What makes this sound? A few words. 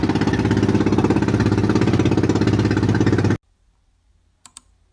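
boat engine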